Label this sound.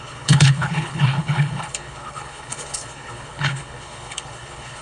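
toy car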